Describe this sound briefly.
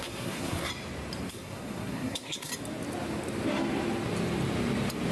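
Busy eatery background.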